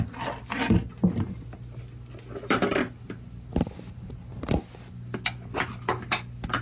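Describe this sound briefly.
Irregular clicks, rustles and knocks of handling and movement around a wire pet pen on a wooden floor.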